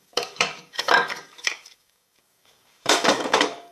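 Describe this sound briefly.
Small pieces of weathered wood clattering as they are handled and set down on a hard tabletop, with sharp knocks from a hammer tapping on the wood. The knocks come singly and in short clusters.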